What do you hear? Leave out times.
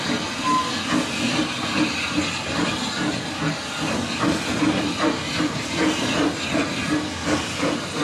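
Small steam tank locomotive pulling a short goods train away, its steam hissing over a quick rhythmic beat of exhaust. It grows gradually quieter as it draws off.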